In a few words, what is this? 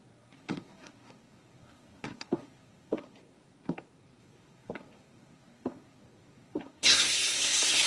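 footsteps, tap water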